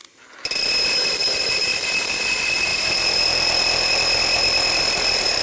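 Bosch rotary hammer driving a new 5-inch carbide-tooth core bit through a concrete slab, with a dust-extraction vacuum on the drilling shroud. It starts about half a second in and runs steadily with a high whine.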